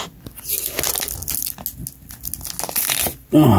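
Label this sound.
card pack wrapper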